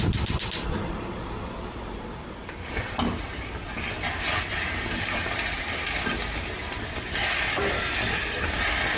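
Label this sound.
stirring food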